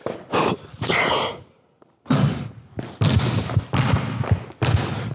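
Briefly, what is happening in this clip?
Basketball dribbled on a hard indoor court.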